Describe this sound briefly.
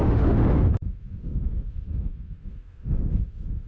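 Wind buffeting the microphone, with a hiker's footsteps on a rocky path.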